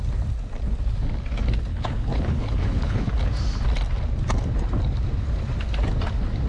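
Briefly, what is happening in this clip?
Wind buffeting the microphone of a camera on a moving mountain bike, a steady low rumble, with scattered small knocks and rattles from the bike going over the trail.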